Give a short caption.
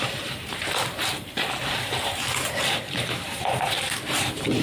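A bare hand kneading and squeezing raw minced-meat mixture, bound with egg, bread and a little oil, in a plastic bowl: soft, irregular squelches and crackles.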